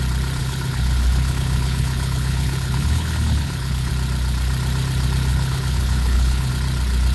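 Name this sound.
car engine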